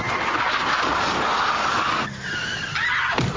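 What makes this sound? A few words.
car tyres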